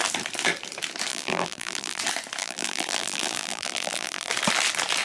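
Thin foil blind-box bag crinkling continuously as hands crumple it and tear it open.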